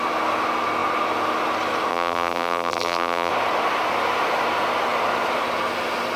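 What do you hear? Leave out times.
A large car ferry's engines and ventilation fans running as it comes alongside the quay: a steady machinery hum and hiss with a few held whining tones, growing a little louder as the ship draws closer.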